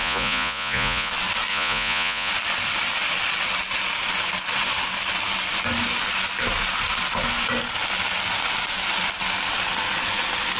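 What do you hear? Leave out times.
Finely chopped onion with garlic and ginger paste sizzling in hot oil in a non-stick wok, stirred and scraped with a wooden spatula.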